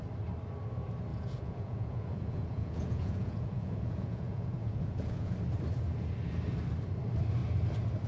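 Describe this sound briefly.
Cummins ISL9 diesel engine of a 2010 NABI 40-SFW transit bus, heard from inside the bus while it is under way, with the engine cooling fans on. The engine runs steadily, its note swelling and easing several times, with brief rattles now and then.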